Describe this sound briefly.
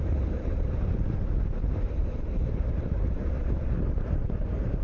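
Steady riding noise from a Honda NC750X motorcycle under way on a city road: wind buffeting the microphone mixed with the hum of the parallel-twin engine and tyres.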